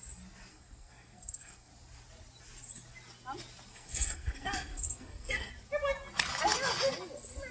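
A woman's voice calling short cues to a dog as it runs an agility course. Her voice is distant and fairly faint, picking up from about three and a half seconds in.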